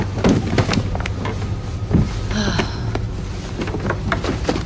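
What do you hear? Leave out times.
A few sharp knocks and rustles of a person moving about and handling things.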